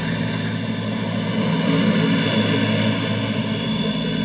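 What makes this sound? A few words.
music drone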